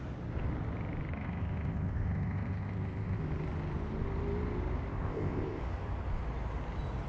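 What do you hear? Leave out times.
Road traffic on a wide city avenue: cars passing in a continuous rumble.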